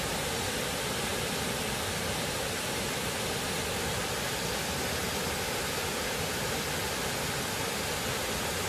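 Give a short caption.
Mountain waterfall pouring over granite ledges into a rock pool: a steady, loud rush of falling water.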